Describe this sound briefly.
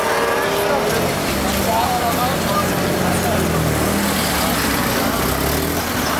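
A motor vehicle engine runs steadily under general street noise.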